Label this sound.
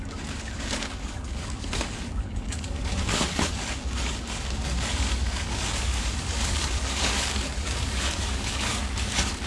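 plastic bag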